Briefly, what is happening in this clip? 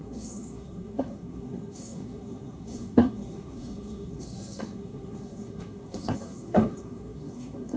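Utensil stirring stiff cookie dough in a stainless steel mixing bowl.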